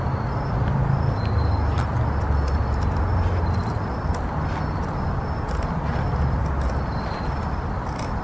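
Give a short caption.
Outdoor background noise.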